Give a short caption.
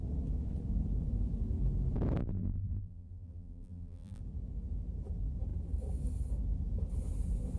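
A steady low rumble of background noise.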